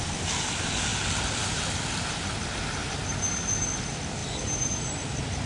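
Steady wet-road traffic: a city bus's engine running as it moves slowly across, over the hiss of car tyres on rain-soaked pavement.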